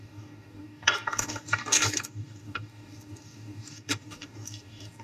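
Chopped green capsicum dropped into the water of a pressure cooker full of soaked lentils, a brief splashing patter about a second in, with a couple of light clicks around it.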